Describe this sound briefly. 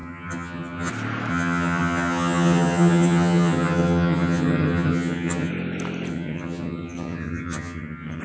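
Two motor vehicles passing one after the other.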